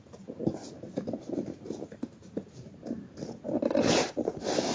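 Cardboard scraping and rustling as the packed contents are slid out through the open bottom of a microphone box. Faint handling noises at first, growing into a louder, longer scrape about three and a half seconds in.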